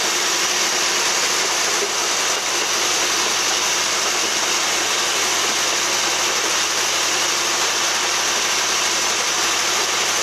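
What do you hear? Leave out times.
Narrow-gauge diesel locomotive under way: steady engine running together with wheel and rail noise, heard from on board.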